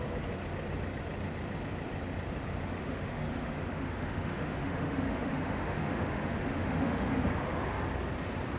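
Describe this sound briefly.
Steady outdoor background noise: a low, even rumble like road traffic.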